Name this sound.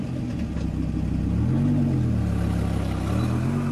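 car engine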